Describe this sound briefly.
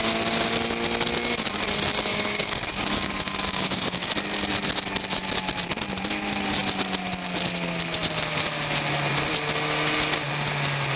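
Motorcycle engine at full speed on a race track.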